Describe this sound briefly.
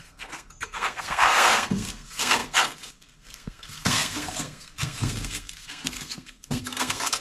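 Rigid expanded-polystyrene foam insulation boards being pushed into place against a school bus's sheet-metal ceiling and ribs: scraping and rubbing of foam on metal, broken by irregular thunks and knocks.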